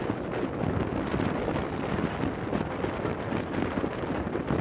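Wind buffeting the microphone held out of a moving carriage window, over the steady running noise of a steam-hauled train behind a BR Standard Class 9F locomotive.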